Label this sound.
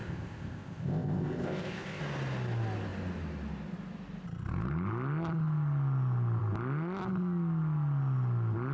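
car exhaust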